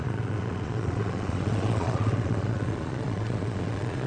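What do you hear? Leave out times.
Honda Activa scooter's engine running steadily under way, a constant low hum.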